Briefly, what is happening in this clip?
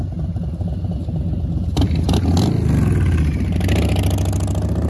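Harley-Davidson Softail V-twin motorcycle being ridden.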